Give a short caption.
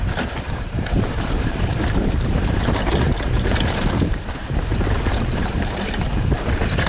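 Wind buffeting the microphone over tyres rolling on dirt during a mountain bike descent, with frequent knocks and rattles from the bike over bumps.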